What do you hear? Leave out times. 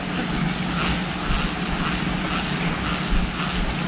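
A steady low drone like a distant engine.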